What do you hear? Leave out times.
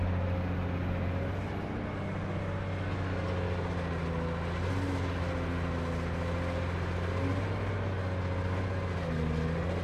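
Cat 385C LME large excavator at work: its C18 diesel engine runs steadily under load.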